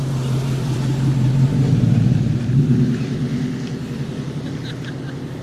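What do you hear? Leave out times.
A first-generation Ford F-150 SVT Raptor's V8 driving past.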